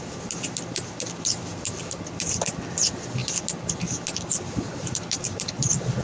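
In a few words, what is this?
knitting needles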